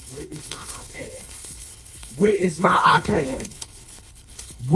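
A frozen Impossible plant-based patty and mixed vegetables sizzling steadily in vegetable oil on a hot skillet. A person's voice comes in over it, faintly early and loudly in the middle and at the end.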